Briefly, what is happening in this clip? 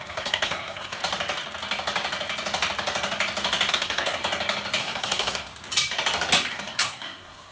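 Homemade magnet-and-crankshaft mechanism on an aluminium frame, driven by an electric motor, running fast with a continuous rapid mechanical clatter.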